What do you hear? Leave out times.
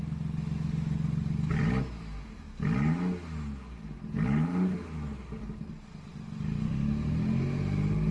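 BMW i8's 1.5-litre turbocharged three-cylinder engine through an aftermarket 'loud type' exhaust.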